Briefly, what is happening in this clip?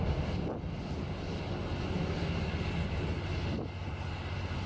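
Rockets from a Tornado multiple rocket launcher leaving in a ripple salvo.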